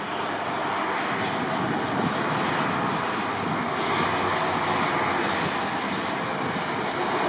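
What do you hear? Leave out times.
Airbus A319's jet engines during the landing rollout: a steady, loud rush of engine noise with faint steady tones through it, slowly growing louder as the airliner passes.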